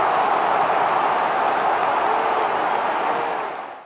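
Live audience applauding, a steady dense clatter of many hands that fades out at the end.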